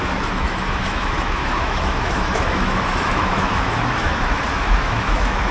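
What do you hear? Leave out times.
Street ambience: a steady hum of road traffic with engine drone underneath.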